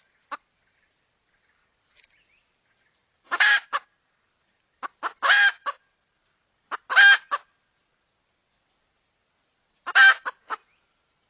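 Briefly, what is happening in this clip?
Red junglefowl hen calling.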